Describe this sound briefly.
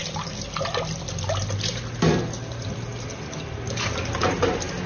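Kitchen tap running into a stainless steel sink while dishes are washed by hand, with a bottle brush scrubbing and dishes knocking against the sink now and then, about half a dozen sharp clinks.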